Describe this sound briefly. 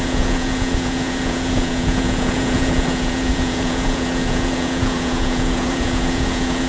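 A small motorbike engine running at steady cruising revs while riding, its even hum holding one pitch, with wind rumble on the microphone.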